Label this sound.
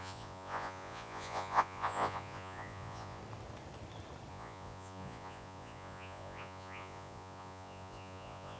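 bird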